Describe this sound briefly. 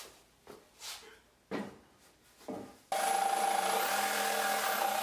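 A few knocks and taps.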